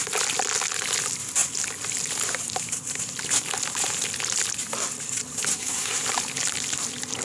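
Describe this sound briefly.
Hands squishing and crumbling wet mud in a basin of muddy water: irregular wet squelches, sloshing and splashing as clumps are squeezed and dropped back into the water.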